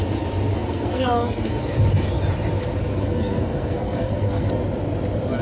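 Passenger train coach running, heard from inside the carriage as a steady low rumble, with a sharp knock about two seconds in.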